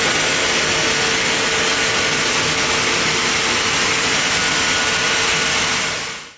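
Steady machine hiss with a faint steady hum in it, fading out to silence about six seconds in.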